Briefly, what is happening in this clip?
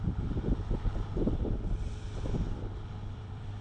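Steady drone of a combine harvester at work, its engine and threshing gear running, with wind buffeting the microphone in irregular low thumps.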